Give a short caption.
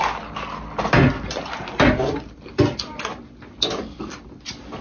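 Close-up eating sounds: chewing with small mouth clicks and smacks.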